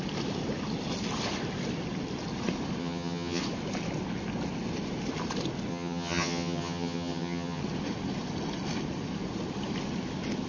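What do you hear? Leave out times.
Steady rush of fast-flowing river water pouring through a weir's gates, with a few faint clicks and taps now and then.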